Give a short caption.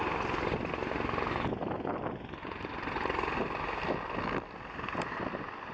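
Firefighting helicopters flying over a ridge, their rotors and engines making a steady noise that swells and eases a little.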